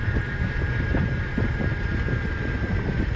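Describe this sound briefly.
Wind buffeting the microphone and tyre rumble from a bicycle rolling on a paved road.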